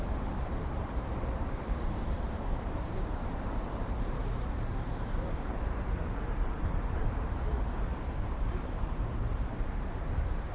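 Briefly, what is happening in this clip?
Continuous city street traffic rumble.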